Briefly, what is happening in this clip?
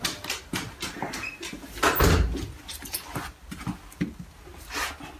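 Scattered clicks, knocks and rustles as a large dog on a leash comes in and moves across a hard floor.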